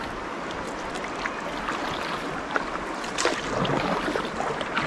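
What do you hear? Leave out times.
Water splashing and lapping around a kayak as it is handled at the water's edge.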